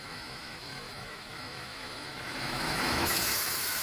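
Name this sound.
angle grinder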